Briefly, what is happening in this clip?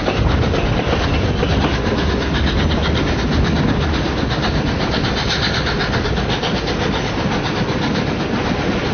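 Steam-hauled passenger train running, heard from an open carriage window: a steady rumble and clatter of the carriage wheels on the rails.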